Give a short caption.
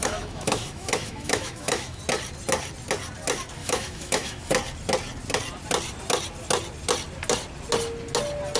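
Knife chopping roasted meat from a vertical spit on a round stainless-steel tray.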